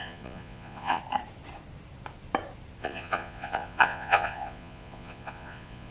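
Metal spoon stirring flour and baking powder in a glass bowl, clinking against the glass about a dozen times at an irregular pace, with soft scraping between the clinks.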